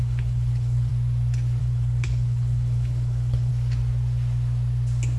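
Steady low electrical hum with a few faint, scattered ticks while a large stained-glass soldering iron works solder onto a thick copper bus bar, re-flowing a joint on a resistor lead that had come out cold.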